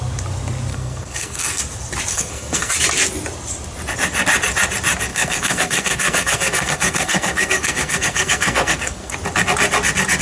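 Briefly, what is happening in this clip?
A hand file scraping back and forth on the soft aluminum dropout of a bicycle front fork, widening the slot to take a 10 mm hub-motor axle. A few short runs of strokes come first.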